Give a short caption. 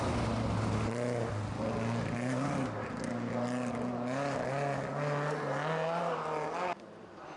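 Small rally cars driven hard one after another on a snow-covered forest stage. Their engines rev high and drop back again and again with each gear change and throttle lift as they pass.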